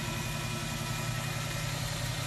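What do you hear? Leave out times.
Fox Body Mustang V8 idling steadily, its drive belt and alternator pulley spinning, with the idle held by a newly fitted GM-style four-wire stepper idle air control valve.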